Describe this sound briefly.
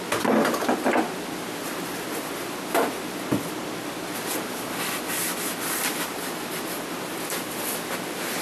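Stainless steel pot and metal clamp ring clinking and knocking as they are handled and set down on a counter.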